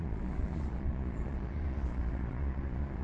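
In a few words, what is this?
ambient noise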